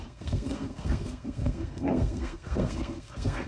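Boxer dog making a string of short, low grumbling vocal sounds, irregular and broken, with the loudest bursts a little past the middle.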